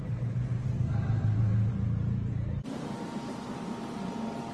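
Volkswagen Mk4 GLI's engine running low and steady, heard from inside the cabin while driving. About three seconds in it cuts off suddenly, giving way to a quieter steady hum with a faint whine.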